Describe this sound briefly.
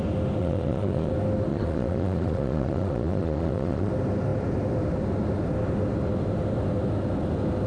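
Steady drone of a light propeller plane's engine and propeller, heard from inside the cabin, holding one unchanging pitch throughout.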